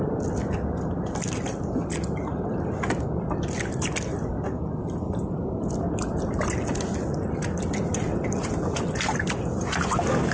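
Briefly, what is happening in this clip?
Water dripping and splashing as a fishing longline is hauled in by hand over a small boat's side.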